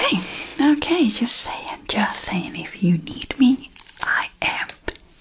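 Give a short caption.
A woman whispering close to the microphone in short phrases with brief pauses.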